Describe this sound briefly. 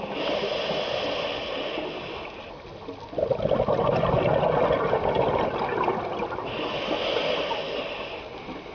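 Scuba diver breathing through a regulator underwater.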